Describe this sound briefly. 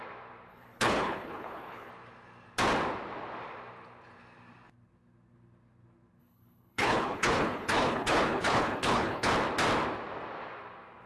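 Gunshots in an indoor shooting range.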